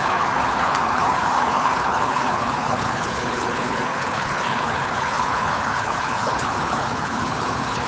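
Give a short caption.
Steady road noise of traffic on a multi-lane road, with the general rush of riding along a roadside path, without distinct events.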